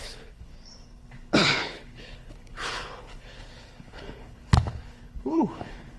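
A man breathing out hard and sighing while straining through a one-arm kettlebell press, with two strong exhales in the first half. Near the end comes a single sharp thud as the kettlebell is set down on the floor, followed by a short grunt that falls in pitch.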